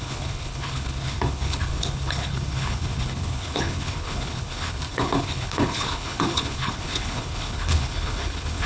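Scattered light clicks and taps of tweezers as small brass photo-etched parts are fished out of a plastic cup of rinse water and set down on a paper towel, with a cluster of clicks a little past the middle and one near the end. A faint steady low hum sits underneath.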